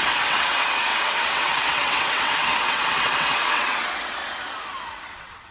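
Small corded electric chainsaw running steadily, then switched off about three and a half seconds in, its whine falling in pitch and fading as the chain coasts to a stop.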